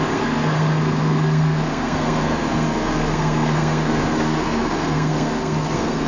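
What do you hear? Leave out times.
Class 168 diesel multiple unit pulling away from the platform, its underfloor diesel engines working under power as it accelerates past.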